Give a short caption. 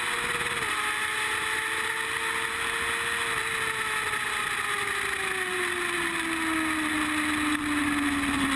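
Sport motorcycle engine with a carbon slip-on exhaust, ridden hard on a track.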